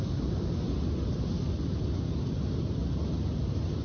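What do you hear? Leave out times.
Dirt late model race car's V8 engine idling steadily with a deep, unbroken rumble, run for a warm-up heat cycle.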